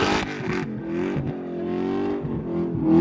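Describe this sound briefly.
First-generation Ford GT's supercharged V8 revving up and down again and again, its pitch swooping as the wheels spin and the car slides sideways on snow.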